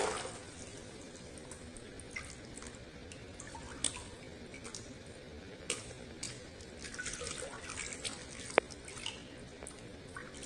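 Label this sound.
water balloon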